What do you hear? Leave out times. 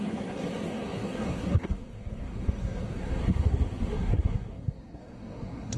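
Gas furnace lighting: the furnace's motor hums steadily while the hot surface igniter heats.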